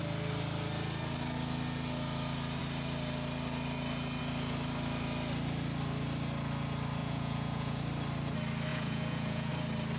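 Engine of a Grillo G85d two-wheel walking tractor running steadily as it pushes its front blade through a layer of humus, with a slight change in the engine note near the end.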